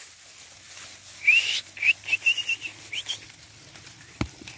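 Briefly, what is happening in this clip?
A herder whistling to drive a flock of sheep: three bursts of warbling, rising-and-falling whistle notes, the last one short, with a few sharp clicks in between.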